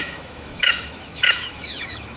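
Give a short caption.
Birds calling.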